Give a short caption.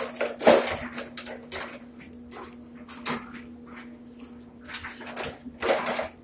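Top-load washer's hinged top panel being released and lifted open.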